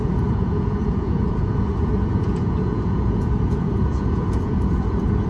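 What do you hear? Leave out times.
Steady low rumble inside a Boeing 737 MAX 8 on the ground before takeoff, its engines running at idle, with a faint steady hum above it.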